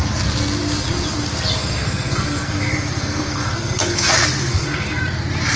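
Food frying in a wok with a steady hiss, and a metal spatula clacking against the wok twice, about three and a half and five and a half seconds in. Faint bird chirps can be heard behind it.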